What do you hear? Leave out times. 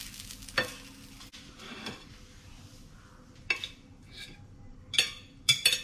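Fish fillets sizzling in hot oil in a stainless-steel frying pan as they are lifted out with a slotted spatula.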